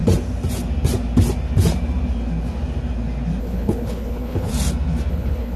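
Rubber eraser rubbed back and forth on drawing paper, about five quick strokes in the first two seconds, erasing leftover pencil lines, then a hand brushing once across the paper.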